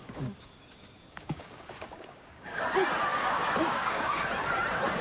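Audience laughter breaks out suddenly about two and a half seconds in and carries on loudly; before it there are only a few faint knocks and a short voice.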